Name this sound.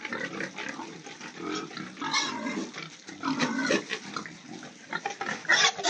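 pig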